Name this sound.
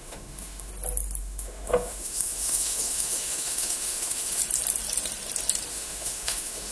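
deep fryer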